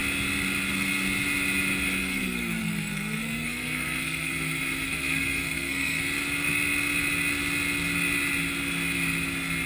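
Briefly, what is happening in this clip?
Yamaha snowmobile engine running under way, its pitch dipping and rising with the throttle.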